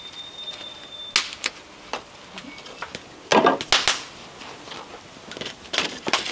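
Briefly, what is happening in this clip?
Split kindling and small firewood knocking and clattering as it is handled and laid into a fire on a stone hearth. Scattered sharp clacks.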